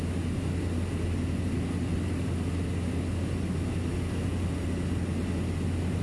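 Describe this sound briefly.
Steady drone of a fixed-wing aircraft in flight, heard from on board: a deep, even hum with a faint high whine.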